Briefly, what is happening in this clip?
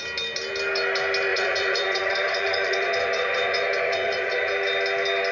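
Steam locomotive chime whistle sounding a multi-note chord.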